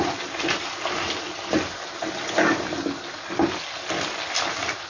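Wooden spatula stirring potato slices in thick gravy in a cooking pan: wet scrapes and light knocks against the pan, irregular strokes about once a second.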